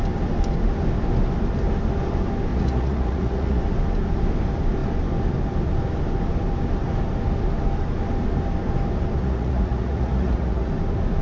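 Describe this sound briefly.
Inside a lorry's cab while cruising on the motorway: the diesel engine and the road noise make a steady, unchanging drone, with a few held engine tones.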